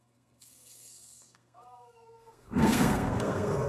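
A short hiss, a brief pitched cry, then a loud, rough animal-like roar starting near two and a half seconds in, acted as a skunk attacking a box turtle.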